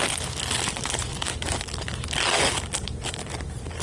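Individual wrapper of a U by Kotex Barely There panty liner being torn open and unfolded by hand: quiet crinkling and small crackles, with a longer tearing rip about two and a half seconds in. The rip is very clean and not very loud.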